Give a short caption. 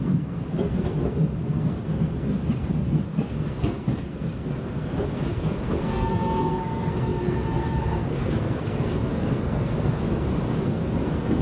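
Interior running noise of a Kawasaki/Kinki Sharyo C151 metro train: a steady rumble of wheels on rails.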